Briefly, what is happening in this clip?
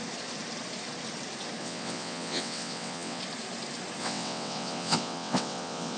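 Rain falling steadily, faint.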